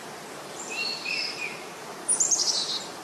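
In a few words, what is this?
bird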